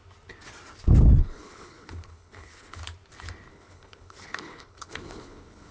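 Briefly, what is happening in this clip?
Handling noise from a sheepskin replacement earpad being stretched onto an AKG K701 headphone's ear cup: faint rustling and small plastic clicks.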